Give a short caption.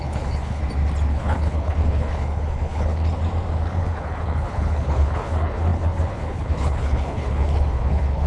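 Heavy diesel earthmoving machinery running steadily, a deep engine rumble with a few faint knocks.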